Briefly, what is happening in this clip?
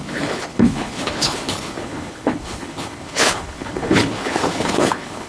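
Irregular footsteps with scattered light knocks and scuffs, someone walking with a handheld camera.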